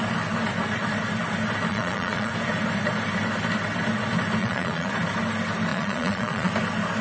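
Niche conical burr coffee grinder running steadily as it grinds a dose of espresso beans, a motor hum with the grinding noise of the burrs. It starts abruptly.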